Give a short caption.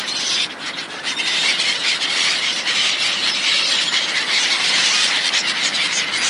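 Riverside ambience: birds chirping and calling continually over the steady rush of river water.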